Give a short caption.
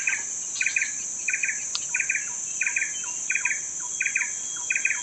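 Insects of a tropical riverbank calling: a steady high-pitched drone.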